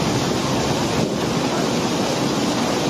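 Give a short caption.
Steady, dense rushing noise of cobblestones sliding out of a barge's hold during unloading, with a few faint knocks of stone on stone.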